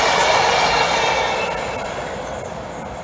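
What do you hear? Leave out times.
Belgian SNCB electric multiple unit rolling past on the rails, with a faint high wheel squeal on the curve.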